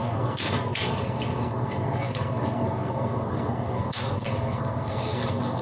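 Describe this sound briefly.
Close-up chewing and crunching of fried chicken wings.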